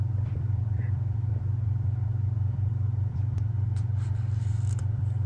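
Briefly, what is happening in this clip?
A steady low hum, with a few faint clicks over it.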